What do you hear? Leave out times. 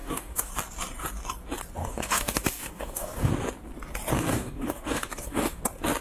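Foam ice being bitten and chewed close to a clip-on microphone: dense, irregular crisp crunches, one after another.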